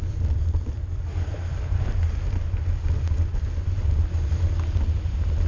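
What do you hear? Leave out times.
Steady low rumble of a mountain bike rolling along a snowy trail: tyre and frame vibration picked up by a GoPro mounted on the bike.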